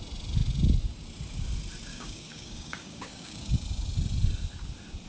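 Gusts of wind buffeting the microphone, swelling about a second in and again around four seconds, over a steady high-pitched hiss, with a couple of faint clicks near the middle.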